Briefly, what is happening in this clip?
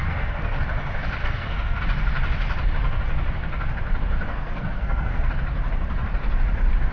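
Steam-hauled passenger train going past, its locomotive working hard with wheel noise on the rails.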